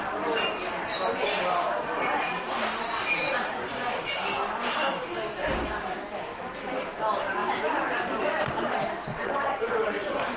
Inside pub off the High Street
Derbyshire, UK